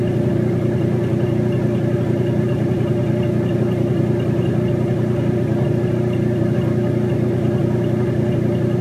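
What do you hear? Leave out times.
Steady machine hum made of several fixed tones, unchanging in level.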